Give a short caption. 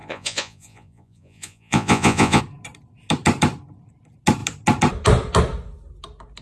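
Screwdriver being bashed against a golf cart's metal hub dust cap to knock it loose.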